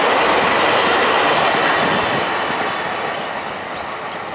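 Passenger train running on the rails, its wheel and track noise fading steadily as it moves away.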